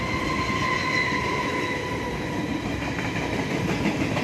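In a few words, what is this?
train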